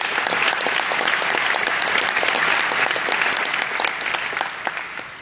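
Audience applauding, many hands clapping, thinning and fading away near the end.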